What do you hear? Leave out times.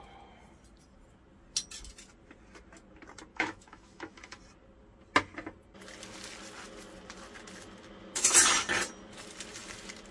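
Dishes and cutlery being handled.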